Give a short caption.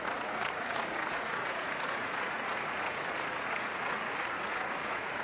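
Large crowd of spectators applauding steadily, a dense even patter of many hands clapping.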